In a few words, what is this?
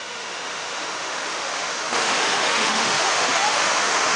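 waterfall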